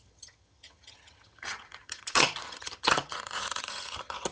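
Clear plastic food packaging being handled: a few light clicks, then crinkling and rustling, with two louder crackles about two and two and a half seconds in.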